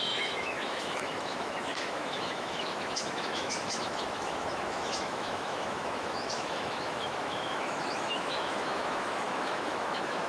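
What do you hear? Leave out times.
Flock of ducks calling on the water, with scattered short calls and quacks over a steady background hiss.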